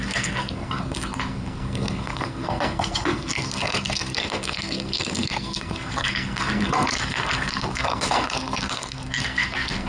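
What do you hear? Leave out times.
Small Chihuahua–Pomeranian mix dog eating from a bowl right at the microphone.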